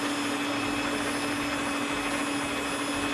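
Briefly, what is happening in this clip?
Electric hand mixer with dough hooks kneading pizza dough.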